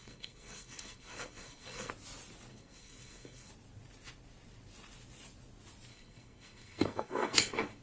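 A cloth rubbing and wiping a brass faucet by hand, with faint scattered rustling. It gets louder about seven seconds in: a short spell of harder rubbing with a few sharp knocks.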